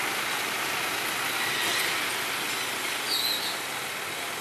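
Road traffic crossing the tracks at a railway level crossing: a light box truck and motorbikes, heard as a steady run of engine and tyre noise. About three seconds in comes a short high squeal, the start of the approaching train's wheels squealing.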